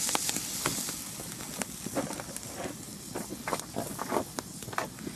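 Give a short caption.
Wood fire crackling under a barbecue grill, with swells of sizzling as raw marinated pork ribs are laid on the hot grate.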